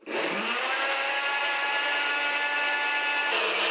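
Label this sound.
blender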